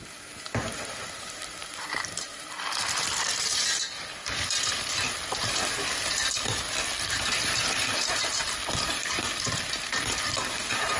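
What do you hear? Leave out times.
Diced onion sizzling in butter in a stainless steel pot, stirred with a metal spoon that scrapes and clinks against the pot.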